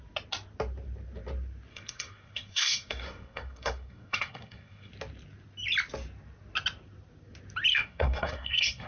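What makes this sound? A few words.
budgie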